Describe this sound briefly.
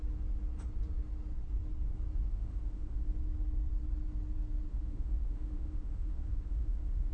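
Steady flight-deck noise of a taxiing Airbus A330: a constant low rumble with a steady hum, with its engines at taxi idle.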